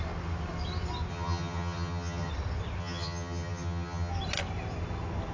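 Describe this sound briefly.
Outdoor ambience.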